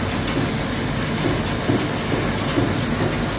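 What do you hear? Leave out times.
HüllerHille NBH 170 machining centre rough boring, a roughing cut of about 3 mm per side with a boring head and CNMG insert under flood coolant: a steady coolant hiss over the spindle's hum.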